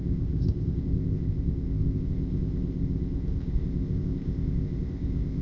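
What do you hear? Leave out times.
Boeing 737-500 cabin noise heard from a window seat over the wing on descent toward landing: a steady, loud rumble of the CFM56-3 engines and airflow, with a faint steady whine above it.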